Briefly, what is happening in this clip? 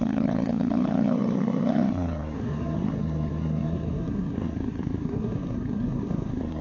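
Triumph Scrambler 1200 XC's 1200 cc parallel-twin engine running under way, heard from the rider's seat. The engine note climbs under acceleration and drops back sharply at each gear change, several times, with steadier cruising stretches between.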